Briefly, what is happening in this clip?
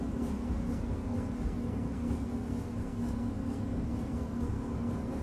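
Tatra T3SUCS tram running, heard from inside the passenger cabin: a steady low hum and rumble from the motors and the wheels on the rails.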